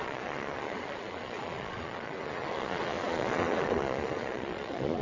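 Small surf washing onto a sandy beach, with wind on the microphone. The wash swells twice, about three and a half seconds in and again near the end.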